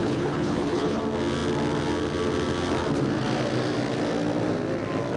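Four 500cc single-cylinder speedway motorcycles revving hard together as they leave the start gate and accelerate into the first bend, their engines overlapping in a dense, steady drone.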